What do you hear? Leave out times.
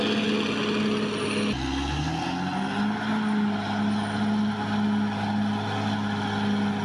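Caterpillar D6R XL bulldozer's diesel engine running hard as the blade pushes wet soil.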